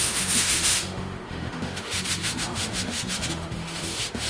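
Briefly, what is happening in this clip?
Hand-sanding laminate strips with a sanding sponge in long, scratchy strokes with brief pauses.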